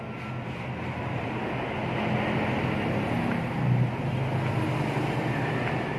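Low mechanical rumble with a steady hum, growing louder about two seconds in and easing off near the end.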